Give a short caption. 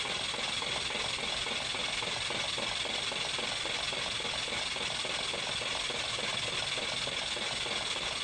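Model six-cylinder radial engine running fast on compressed air, a steady high-pitched whine and hiss without any change in speed.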